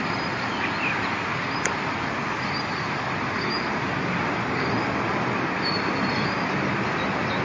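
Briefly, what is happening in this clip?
Steady outdoor background noise with small birds calling.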